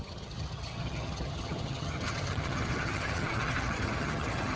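OO-gauge Bachmann GWR Manor model trains running on a garden railway: a steady rolling hiss of wheels on track that grows louder from about two seconds in as a train comes closer.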